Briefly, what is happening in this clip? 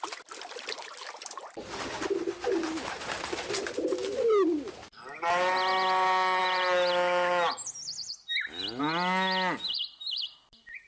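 A string of separate animal-call clips cut one after another, mostly bird calls and chirps, with pauses and abrupt changes between them.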